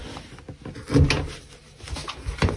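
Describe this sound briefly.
Carving gouge cutting into basswood in short repeated strokes.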